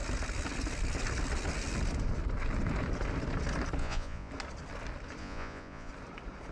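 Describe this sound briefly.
Radon Swoop enduro mountain bike rolling down a dirt singletrack: tyre noise on the dirt with the bike rattling and knocking over bumps, under a steady low rumble.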